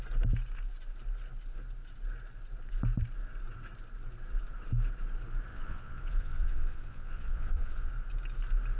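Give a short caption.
Mountain bike riding fast down a dirt singletrack, heard from a helmet-mounted camera: steady wind rush on the microphone with the rattle of tyres and frame over the trail.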